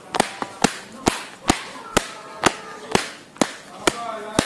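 Hands clapping in a steady rhythm, about two sharp claps a second.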